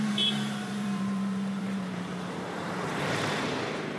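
A car passing on the road: a steady engine hum, then tyre and road noise swelling and fading about three seconds in. A short high beep sounds near the start.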